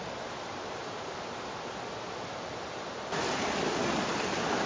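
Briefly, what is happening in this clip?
Steady rush of flowing water with no other sound standing out.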